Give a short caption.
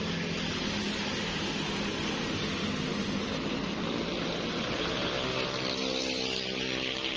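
Steady road traffic: cars, motorcycles and jeepneys passing on a busy multi-lane street.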